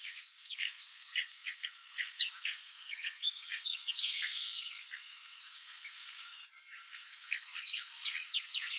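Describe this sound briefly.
Small songbirds chirping and singing in a busy mixed chorus of quick high chirps and short trills.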